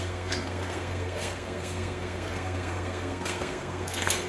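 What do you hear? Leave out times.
Scattered light metal clinks and taps of nuts, bolts and washers being handled and fitted while a platform weighing scale's pole is bolted on, over a steady low hum.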